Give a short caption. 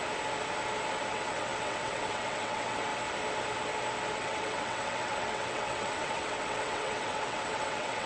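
Steady hiss with a few faint, constant high whining tones and no distinct events: the room tone of a small room, with no audible strokes of the brush.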